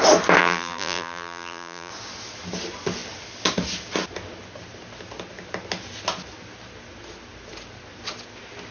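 Leather strips and pieces being handled and pressed by hand on a workbench during gluing. A brief rubbing noise comes at the start, then a few scattered light taps and rustles over quiet room tone.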